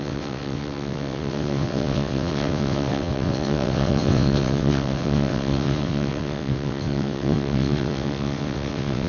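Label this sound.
wind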